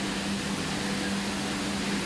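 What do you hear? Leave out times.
Plastic recycling plant machinery running: a steady rushing noise with a constant low hum of a few held tones.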